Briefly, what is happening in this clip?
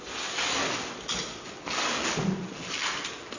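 Clear plastic wrapping being pulled and torn off a cardboard box, crinkling and rustling in quick irregular bursts.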